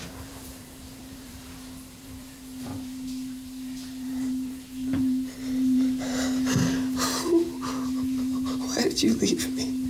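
A single steady, pure low tone held as a film-score drone; it swells and pulses in loudness through the middle and holds to the end. Soft breaths and rustles come in from about five and a half seconds in.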